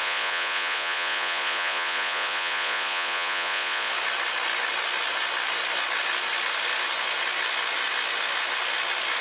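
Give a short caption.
Rock drill on a face-drilling rig's boom boring into a rock face: a loud, steady, continuous drilling noise.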